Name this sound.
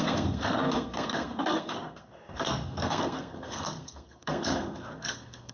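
wooden panel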